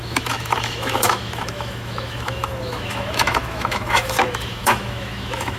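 Vacuum cleaner cord reel and plastic housing clicking and knocking as the reel is worked into its seat, with a handful of sharp clicks, the loudest near the end, over a steady low hum.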